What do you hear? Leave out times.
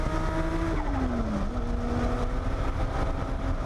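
Porsche 930 Turbo's air-cooled turbocharged flat-six, heard from inside the cabin at speed on track.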